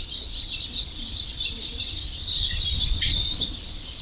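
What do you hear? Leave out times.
Eurasian siskins and common redpolls twittering in a high, busy, unbroken chatter.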